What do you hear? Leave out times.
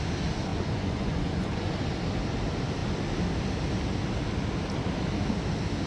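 Steady rush of water pouring out of a dam's outflow into the river, an even roar with wind buffeting the microphone.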